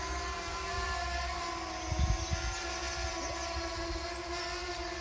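Holy Stone HS510 quadcopter drone flying overhead: a steady whine from its spinning rotors, with a brief low rumble about two seconds in.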